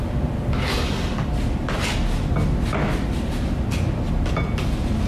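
Table knife scraping cubes of butter off a plastic cutting board into a glass bowl of flour, with soft scrapes and a sharper knock about two and a half seconds in.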